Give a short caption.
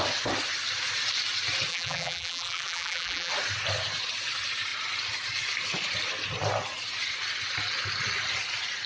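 Raw chicken pieces sizzling steadily in hot oil in a nonstick frying pan while a wooden spatula stirs them, knocking and scraping against the pan now and then.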